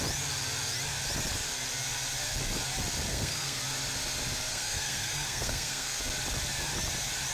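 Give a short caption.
Quadcopter drone's electric motors and propellers whining loud and close from the onboard camera, the pitch wavering up and down with the throttle.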